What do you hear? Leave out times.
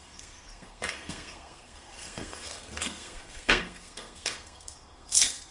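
A steel bar knocking and prising at a course of brick-on-edge over a door opening: a run of sharp metal-on-brick knocks and scrapes.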